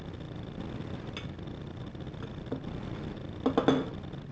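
Wooden rolling pin and hands working a round of dough on a hard worktop: a couple of faint knocks, then a cluster of sharper knocks about three and a half seconds in, over a steady background hiss.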